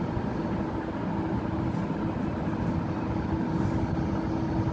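A ballpoint pen writing on notebook paper, heard as a few faint scratches, over a steady background hum.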